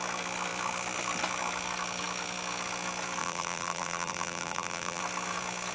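PCB bubble etcher running: a steady hum from its air pump, with air bubbling through the etchant tank.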